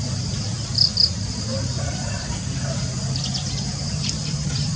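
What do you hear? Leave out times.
Insects trilling in a steady high drone.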